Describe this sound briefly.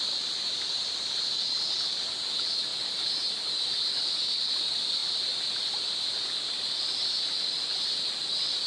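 Shallow forest stream trickling, a steady hiss of running water.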